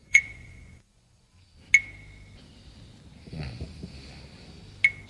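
Sharp pings, each with a brief high ring, recurring about every one and a half seconds. A faint steady high-pitched hiss comes in midway.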